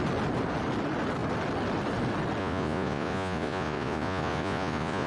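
Steady rushing noise of a vehicle driving through typhoon wind and rain on a wet road, with no breaks or changes.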